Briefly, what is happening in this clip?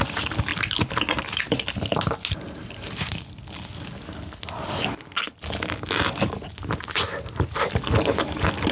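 Close-miked chewing of whole steamed squid.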